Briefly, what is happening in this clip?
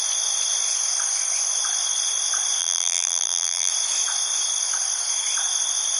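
Night chorus of crickets: several high-pitched trills running steadily and layered together.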